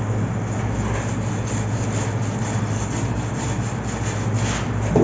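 Wire scrubber pad rubbing back and forth over a chrome-plated wall tap, a steady scratchy scrubbing, with a low steady hum underneath. There is a light knock near the end.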